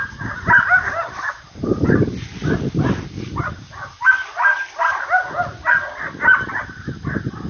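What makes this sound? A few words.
dog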